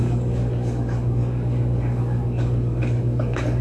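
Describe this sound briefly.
Close-up chewing and wet mouth sounds of a person eating a mouthful of food, with a few sharp clicks.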